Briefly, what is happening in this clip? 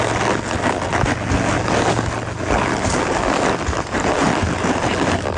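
A horse's hooves striking a dirt trail, irregular knocks heard over a steady low wind rumble on the microphone.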